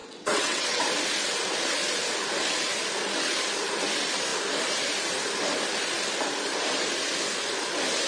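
Rotary floor scrubber running, its spinning brush scrubbing a shampoo-foamed rug with a steady hissing wash of noise that starts abruptly about half a second in.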